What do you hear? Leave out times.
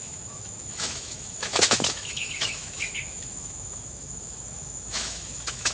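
Steady, high-pitched drone of a chorus of insects, held at two pitches. It is crossed by a dozen or so irregular sharp clicks and knocks, and a couple of short faint chirps.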